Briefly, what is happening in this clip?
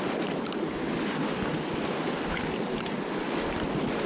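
Fast-flowing mountain stream rushing over rocks in a steady wash, with a few faint clicks.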